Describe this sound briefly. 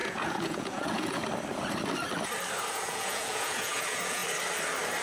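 Radio-controlled scale crawler truck climbing a steep, loose dirt-and-rock slope.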